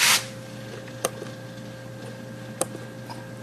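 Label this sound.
clicks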